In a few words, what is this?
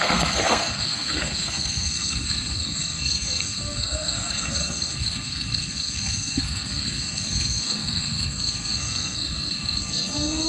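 wading water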